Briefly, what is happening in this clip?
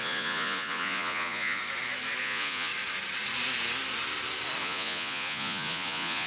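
Motocross motorcycle engines revving hard, their pitch rising and falling again and again as the bikes accelerate and shift.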